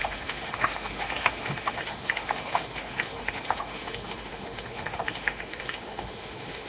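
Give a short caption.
Breaded pork chop shallow-frying in hot oil in a pan, nearly cooked: a steady sizzle with scattered sharp pops and crackles of spitting oil.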